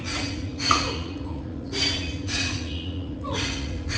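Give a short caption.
Dishes and plastic containers clinking and clattering in a plastic dish rack as a baby monkey rummages through them, with an irregular string of rattles and several sharper knocks. A steady low hum runs underneath.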